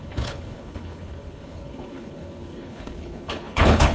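Low steady hum of the suite's room tone, with a short click about half a second in and a loud double thump near the end.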